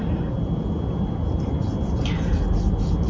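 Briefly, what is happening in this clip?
Wet hands rubbing foaming facial cleanser between the palms and over the skin.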